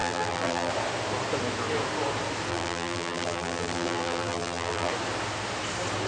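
Indistinct crowd chatter from many people, over a steady rushing background noise with a low hum.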